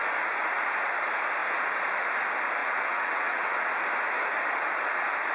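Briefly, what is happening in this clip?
DR Class 23.10 (35.10) 2-6-2 steam locomotive venting steam.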